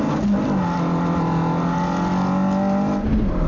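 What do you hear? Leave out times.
Car engine accelerating hard from a standing start.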